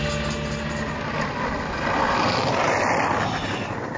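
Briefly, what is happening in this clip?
The soundtrack's last chord ringing out and fading.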